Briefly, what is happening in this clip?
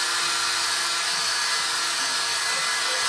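Power drill spinning a foam polishing pad on a plastic headlight lens, a steady motor whine while polishing the wet-sanded lens.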